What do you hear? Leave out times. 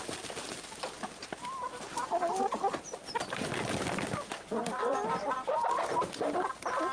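Kuroiler chickens clucking as they feed, with scattered light pecking taps.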